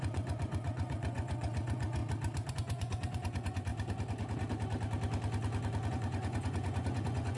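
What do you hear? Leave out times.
Single-cylinder diesel engine of a two-wheel walking tractor running steadily with an even, rapid chug while the tractor drives along.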